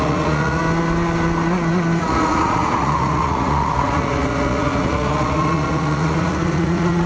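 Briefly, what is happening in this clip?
Racing kart engine heard from on board, running hard with its pitch climbing slowly along each straight.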